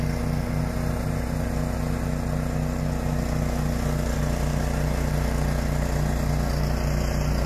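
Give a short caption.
Ariens Deluxe 30 two-stage snowblower engine running steadily under load while throwing snow.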